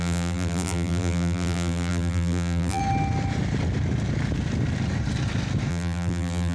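Motorcycle engine running steadily as the bike rides along, with a short steady beep about two and a half seconds in.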